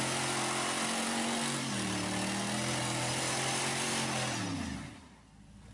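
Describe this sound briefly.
Full-size Chevy 4x4 truck engine held at high revs while climbing a rock ledge, the pitch wavering up and down under load.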